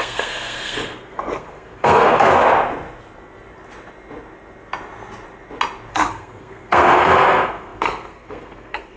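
Knocks and clicks of handling while steamed milk is poured from a stainless steel pitcher into a ceramic cup: two pairs of sharp knocks, about two and about seven seconds in, and a few lighter clicks between them. A faint hiss fades out in the first second.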